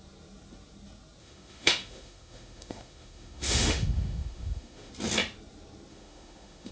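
A sharp click about one and a half seconds in, then a magnet-capped battery rattling and scraping through a copper wire coil for about a second, followed by a shorter rattle.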